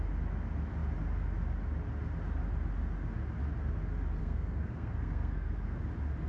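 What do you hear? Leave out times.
Deep, steady drone of ship diesel engines as a bunker tanker moves off under power, with a few faint ticks.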